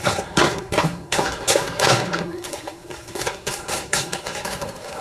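Irregular clicking and clattering of a utensil working through caramel-coated popcorn on a metal sheet pan. The clicks come quickly at first, then grow sparser and quieter toward the end, over a faint steady hum.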